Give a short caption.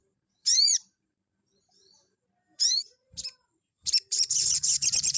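Sogon (sogok ontong sunbird) calling: two high, arched chirps.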